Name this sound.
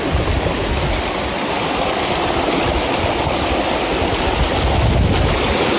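stream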